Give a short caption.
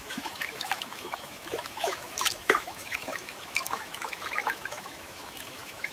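Small lake waves lapping and splashing irregularly close by.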